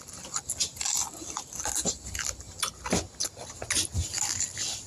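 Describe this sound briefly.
A person biting and chewing crispy fried pork tripe close to the microphone.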